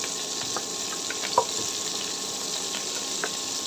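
Small prawns sizzling steadily in hot oil in a pan, with a few light clicks of a spoon against the pan as they are lifted out. The loudest click comes about one and a half seconds in.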